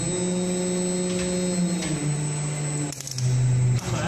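Servo-motor-driven hydraulic pump of a Haitian MA2000 200-ton injection molding machine running under load: a steady whine that steps down in pitch about two seconds in and again about three seconds in, with a brief dip just before the second step.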